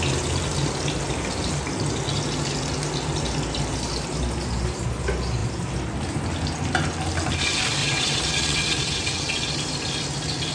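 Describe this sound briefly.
Fish sizzling in hot oil in a frying pan, a steady hiss with scattered crackles and pops of spattering oil.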